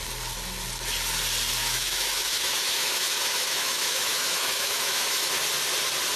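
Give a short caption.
Onions and spices frying in oil in a pot with tomato paste just added.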